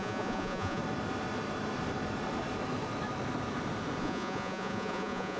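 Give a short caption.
Ferry's engines and machinery running steadily, heard on board: a loud, unchanging drone with several held tones over it.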